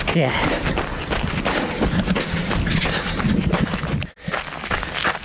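A runner's footsteps on a gravel trail, a steady run of short crunching strides, with a brief cut-out near the end.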